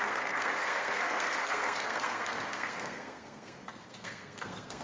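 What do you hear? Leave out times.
Audience applauding a wind band.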